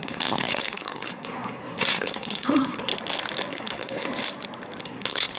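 Clear plastic packaging bag crinkling and crackling as fingers squeeze the soft squishy toys inside it, in uneven bursts that get busier about one and a half seconds in.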